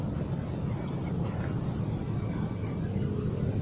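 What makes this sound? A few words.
bird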